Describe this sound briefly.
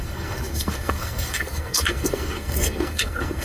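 Close-miked eating sounds: wet chewing and lip smacks with irregular small clicks, and a few sharp crunchy bites into a raw cucumber.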